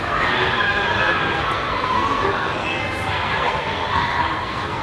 Children playing in schoolyard, Istanbul
sounds of many children playing in a schoolyard